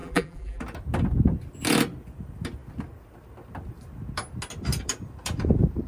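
Metal clicks and knocks as a Milwaukee M18 cordless impact wrench and its socket are worked on a truck torsion bar bolt. About one and a half seconds in comes one short burst of the impact wrench running.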